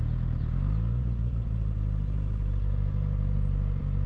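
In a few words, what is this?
motorcycle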